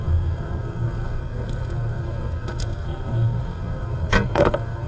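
Sharp plastic clicks and knocks from handling the throttle position sensor's wiring connector on the throttle body: one click at the start, two faint ones near the middle and a louder double click near the end, over a steady low rumble.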